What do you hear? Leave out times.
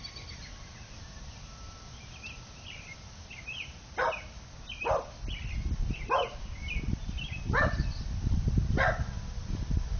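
Small dog giving short single barks.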